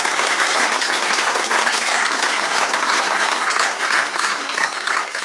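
Live audience applauding: steady, dense clapping that starts to die down near the end.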